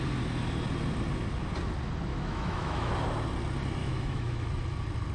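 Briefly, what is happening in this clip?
Brixton motorcycle engine running along at road speed over a steady low rush.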